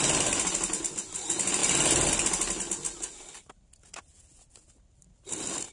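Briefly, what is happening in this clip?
Sewing machine stitching curtain ruffles.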